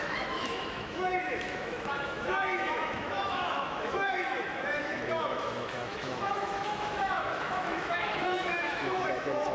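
Several people talking and calling out at once, overlapping voices that carry on without a break through the whole stretch.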